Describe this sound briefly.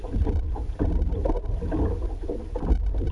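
Underwater noise from a submerged camera: a steady low rumble of moving water with irregular gurgles and a few soft clicks.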